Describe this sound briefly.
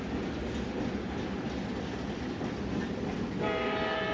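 Alexander Railroad diesel locomotive #12 approaching.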